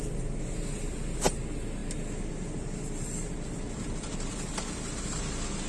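Car engine running steadily, heard from inside the cabin as the car slowly pulls away, with one sharp click about one and a half seconds in.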